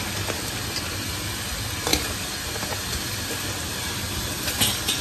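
Julienned carrots sizzling faintly in a little hot oil in a frying pan, with a few light clicks as more pieces are dropped in.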